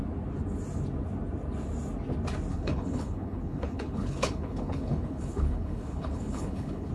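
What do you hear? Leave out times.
Fingers rubbing a cat's fur at its neck and chest and brushing its plastic cone collar.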